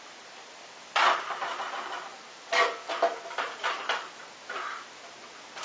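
Sheet-metal heater duct pieces (round pipe, elbow and stack boot) clanking and rattling as they are lifted off and set down on a slatted metal table: a sharp clank about a second in, a cluster of clinks around three to four seconds, and the loudest clank near the end.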